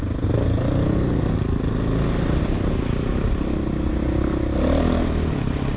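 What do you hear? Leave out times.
KTM 500 EXC's single-cylinder four-stroke engine pulling along a dirt trail, the revs rising and falling again and again as the throttle is worked through the gears.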